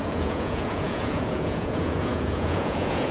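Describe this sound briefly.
Freight train's autorack and tank cars rolling past: a steady rumble of steel wheels on rail, with repeated clicks as the wheels cross the rail joints.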